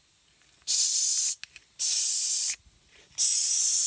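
Compressed-air blow gun hissing in short blasts into an engine block's coolant passages, blowing out loosened rust and old head gasket sealer: one blast cuts off just after the start, then three more of about a second each.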